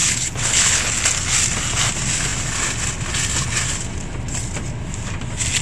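Thin plastic packaging bag rustling and crinkling as hands rummage through it, slightly louder at the start.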